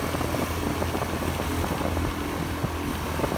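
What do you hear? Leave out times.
Motorbike riding along a road: a steady low engine drone with wind buffeting the microphone.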